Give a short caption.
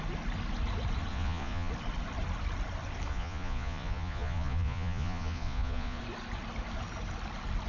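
River water gurgling and lapping against the side of a boat, a steady watery wash with a low rumble underneath.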